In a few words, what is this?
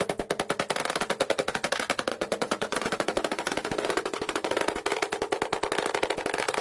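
hammer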